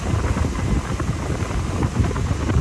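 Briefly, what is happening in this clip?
Wind buffeting the microphone on a motorboat underway, over a steady low rumble from the boat moving through the water.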